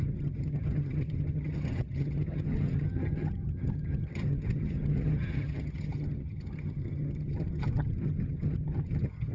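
Wind buffeting the helmet-mounted camera's microphone, with the mountain bike rattling and knocking over rocks on a fast enduro descent.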